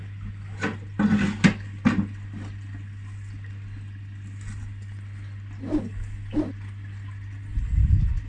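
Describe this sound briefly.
Plastic frame of a hang-on net breeder box clicking and knocking against the aquarium rim and glass as it is hung in the tank, a handful of sharp knocks spread through.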